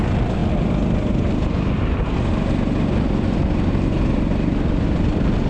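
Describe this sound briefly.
Racing kart engine running hard on track.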